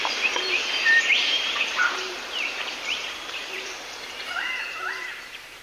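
A field recording of a bush soundscape played back in a lecture hall: several birds calling at once, with high chirps and short whistled notes over a steady hiss, and two hooked rising notes near the end. The recording fades out toward the end.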